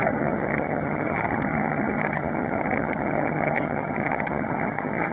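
Paper pages of a small notebook being turned by hand: soft, crisp rustles and flicks, a few sharper ones about two seconds in and near the end, over a faint steady hiss.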